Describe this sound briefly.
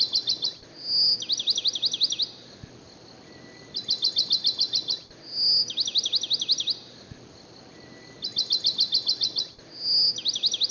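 Looped birdsong background track: a single bright chirp followed at once by a fast trill.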